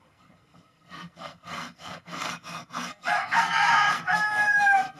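A rooster crowing: a run of short calls from about a second in, building into one long, loud crow that falls in pitch near the end.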